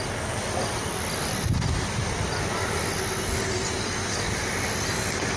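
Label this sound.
outdoor ambience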